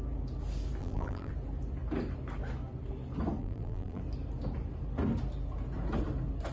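Kitchen handling sounds: salt poured into a plastic tub at the start, then a few short knocks and clatters of containers and cupboard doors being handled at the counter, the loudest a little past the middle, over a steady low hum.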